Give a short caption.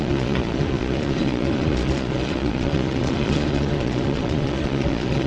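ST44 'Gagarin' diesel locomotive under way, heard from the cab: engine and track noise throughout.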